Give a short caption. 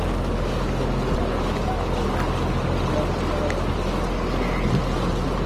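Motor of an open canal tour boat running at a steady cruising speed, a constant low hum, with water washing along the hull and some wind on the microphone.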